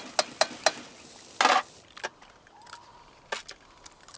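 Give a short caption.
A metal utensil clinking and scraping against a steel saucepan as food is stirred.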